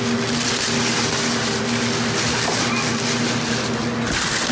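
Tissue paper rustling and crinkling as a gift bag is unpacked, with a louder crinkle near the end. A steady low hum sits underneath.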